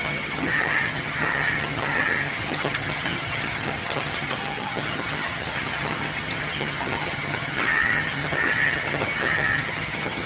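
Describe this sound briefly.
A bird calling outdoors in short series of three or four calls, three series in all, over a steady high-pitched whine that runs throughout.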